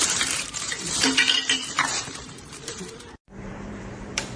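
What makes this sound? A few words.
shelf bracket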